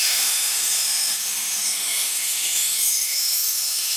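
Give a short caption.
Horizontal disc saw blade on a CNC profile machining center's spindle cutting an aluminium extrusion.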